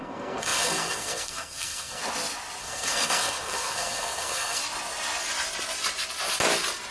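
Cutting torch cutting through rusty steel pipe: a crackling hiss of the cutting jet and spitting molten slag, starting about half a second in. A single sharp pop near the end is the loudest sound.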